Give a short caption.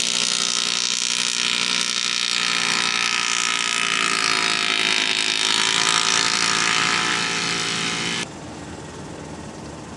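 Small ultralight aircraft engine running steadily with its propeller, the pitch sagging slightly and coming back up a couple of times.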